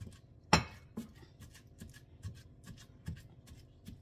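Pestle pounding and mashing bananas in a mortar: irregular knocks about two or three a second, with one sharp, louder knock under a second in.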